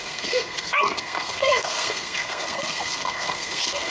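A young puppy yelping and whining in rough play. There is a sharp, high yelp about a second in, then a shorter falling whine.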